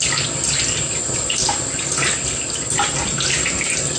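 Water running from a sink tap, with irregular splashing as hands rinse a face under it.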